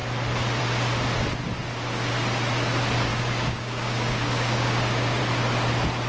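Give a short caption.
Pacific Ocean surf breaking on a sandy beach.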